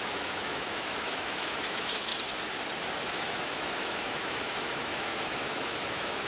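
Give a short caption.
Heavy tropical downpour: dense, steady rain hiss that does not let up.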